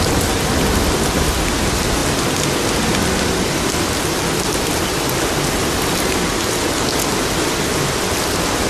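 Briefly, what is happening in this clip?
Steady, dense rain falling, with fine pattering drops throughout.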